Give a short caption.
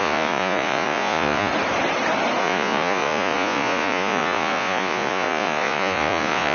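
Steady rushing of fast-flowing floodwater, an even unbroken noise throughout.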